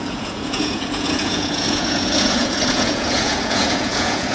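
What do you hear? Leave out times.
Tatra T4D trams running past on street track, a steady mechanical rumble of wheels and motors with some road traffic.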